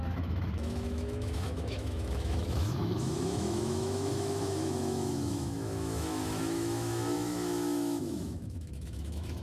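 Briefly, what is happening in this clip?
Drag-race car engines at a drag strip: an engine revs up and down.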